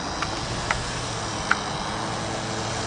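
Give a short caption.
Radio-controlled model airplane's engine running steadily as the plane flies low over the field, getting louder as it comes closer, over a hiss of wind on the microphone.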